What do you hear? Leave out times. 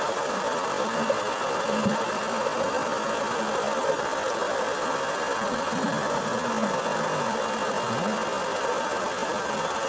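Underwater recording: a steady buzzing drone throughout, with a few sharp clicks.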